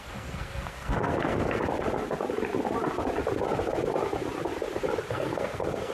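Hoofbeats of several horses galloping: a rapid, irregular clatter of hoof strikes that starts about a second in and keeps going.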